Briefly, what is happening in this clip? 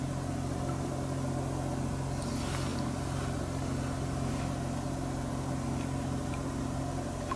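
A steady, unchanging low hum from a distant motor, with a few faint ticks.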